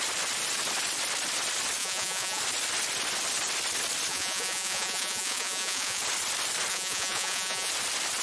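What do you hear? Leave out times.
Engine and propeller of a TL-Sting ultralight running at taxi power, heard from right above the cowling in the propeller's slipstream: a loud, steady noise with no clear pitch.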